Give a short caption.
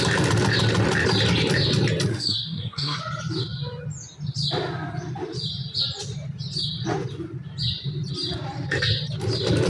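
Sewing machine stitching in three short runs, its needle mechanism clicking rapidly during each run, with pauses while the fabric is repositioned.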